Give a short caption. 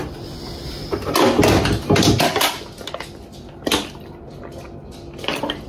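A plastic water bottle crackling as it is handled and drunk from.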